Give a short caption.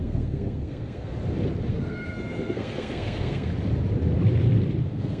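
Vaporetto water bus under way: a steady engine drone with water rushing and splashing along the hull and wind on the microphone.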